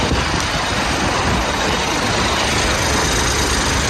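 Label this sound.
ambient noise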